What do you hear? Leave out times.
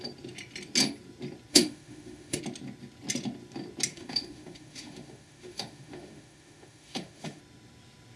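Steel flat washers and nuts clinking against a steel puller bar and threaded rods as they are fitted and threaded down by hand: runs of light metallic clicks and rattles in several bursts.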